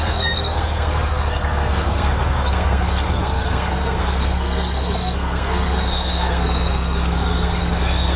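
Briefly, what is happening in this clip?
Crawler bulldozer at work: its diesel engine drones steadily under a continuous high-pitched squeal from its steel tracks.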